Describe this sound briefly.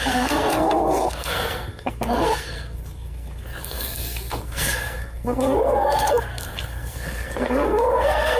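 Hens clucking in several bouts of drawn-out calls.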